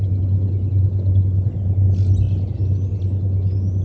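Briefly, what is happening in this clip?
Birds chirping and calling outdoors in many short, high, sweeping notes scattered throughout, over a steady low hum.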